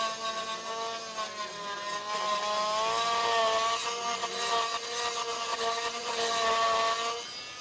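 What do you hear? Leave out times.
FEIN MultiMaster oscillating multi-tool with a segment saw blade cutting into a tile grout joint: a steady motor whine over a gritty rasping.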